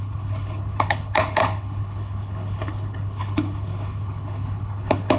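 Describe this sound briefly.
Toys or packaging being handled, giving three short runs of two to four sharp clicks or taps.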